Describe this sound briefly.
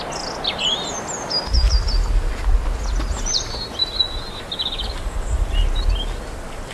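Small songbirds chirping and twittering in quick, high, gliding calls throughout.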